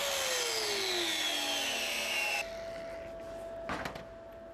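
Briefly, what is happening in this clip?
Angle grinder spinning up and grinding the weld joint on a steel pipe, its whine rising, holding.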